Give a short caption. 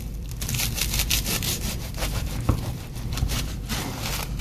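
A bread knife sawing through a crisp, butter-toasted sandwich, a quick run of crunching, rasping strokes of the blade on the toasted crust.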